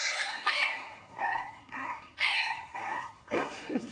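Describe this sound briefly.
French bulldog puppy whining and yipping.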